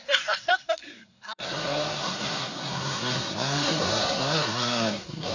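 Dirt bike engine revving hard under load, its pitch rising and falling again and again. It starts abruptly about one and a half seconds in and eases to a lower, steadier note near the end.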